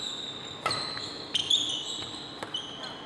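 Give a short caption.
A badminton rally: rackets strike the shuttlecock with a string of sharp hits, and shoes give brief high squeaks on the court floor.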